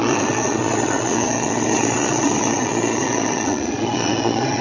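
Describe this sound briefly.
Steady engine, road and wind noise of riding through street traffic.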